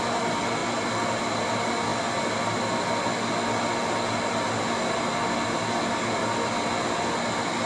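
Steady rushing noise with a few faint, steady high-pitched whines, from equipment running at a powered-up amateur radio amplifier bench.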